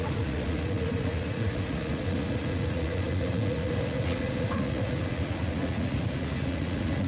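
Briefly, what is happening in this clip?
Samsung front-loading washing machine running with a single towel and water in the drum.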